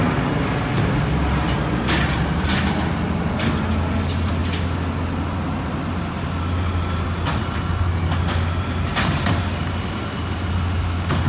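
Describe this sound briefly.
Garbage truck's diesel engine running as the truck pulls up to the curbside carts.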